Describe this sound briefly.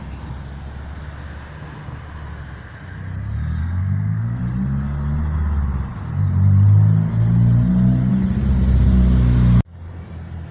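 Road traffic.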